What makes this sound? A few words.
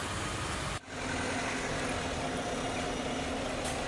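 traffic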